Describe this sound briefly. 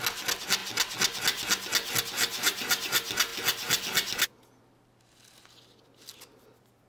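Balsa-wood model rocket fins rubbed back and forth by hand on a sheet of sandpaper, sanding them to the same length.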